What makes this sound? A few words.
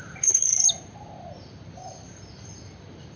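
hanging parrot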